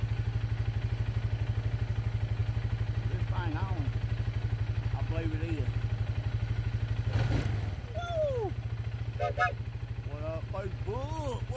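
Four-wheeler (ATV) engine running steadily, a loud low pulsing drone, with a brief clatter about seven and a half seconds in.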